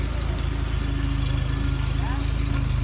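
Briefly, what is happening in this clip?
Engines of slow-moving parade vehicles running steadily at low speed.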